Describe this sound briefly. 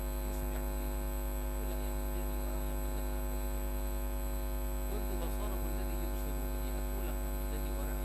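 Steady electrical mains hum picked up by the sound system: a constant low buzz with many evenly spaced overtones that does not change.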